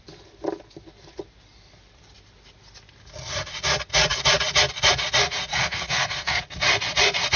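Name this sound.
scrubbing brush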